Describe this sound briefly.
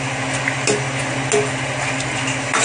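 Spatula knocking and scraping against a metal wok while stirring squid, about six sharp clacks spaced irregularly.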